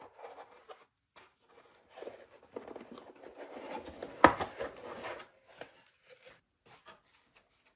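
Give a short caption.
Gloved hands handling cardboard keyboard packaging: the box and its tray sliding and rubbing.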